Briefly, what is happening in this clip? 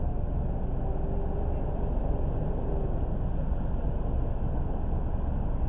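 Steady low rumble of a car being driven: road and engine noise that stays even throughout, with no distinct events.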